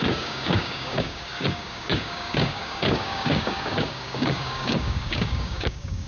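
A steady beat of sharp thumps, about two a second, over faint sustained tones; the beat stops near the end.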